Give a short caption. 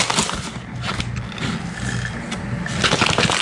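Granulated sugar being scooped from a paper bag with a plastic measuring cup and poured into a stainless steel mixing bowl.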